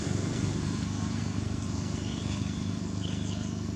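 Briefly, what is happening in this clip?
A motor engine running steadily, a low even drone.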